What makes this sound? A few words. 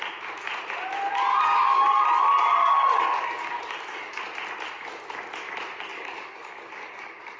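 applause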